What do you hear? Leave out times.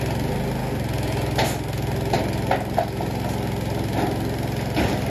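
Small petrol engine on the hoof-trimming crate's trailer running steadily while the crate is swung upright.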